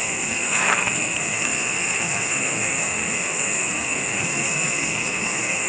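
Steady, high-pitched chorus of night insects, several pitches held without a break. There is a brief scratchy noise about a second in.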